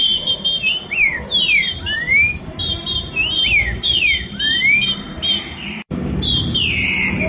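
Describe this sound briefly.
Female green-winged saltator (trinca-ferro, Saltator similis) calling.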